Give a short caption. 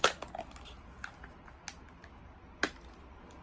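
Scattered plastic clicks and crinkles as a plastic drink-powder tub is handled and its lid and seal are opened.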